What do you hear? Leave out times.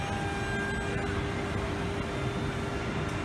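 ATC CNC wood router working a door panel.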